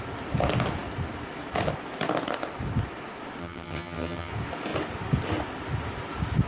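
Plastic packing tape crinkling and crackling on a cardboard parcel as it is gripped, turned and worked open with a utility knife, in irregular bursts with low bumps from handling the box.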